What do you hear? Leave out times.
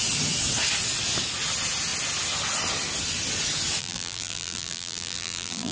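Compressed air hissing steadily from an air blow gun, blowing dust off a bare truck cab during paint prep. A few light knocks.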